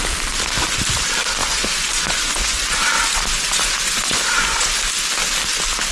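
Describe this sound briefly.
Steady rain falling: an even hiss with many scattered sharp ticks of drops.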